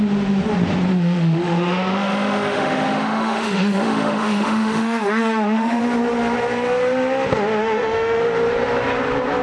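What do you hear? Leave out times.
Rally cars' engines run at high revs through a hairpin, one car after another. The pitch climbs under acceleration and drops sharply at each gear change or lift for braking.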